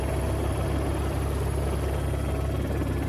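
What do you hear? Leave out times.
Helicopter in flight heard from inside its cabin: a loud, steady low rotor drone with thin, steady high engine whines above it.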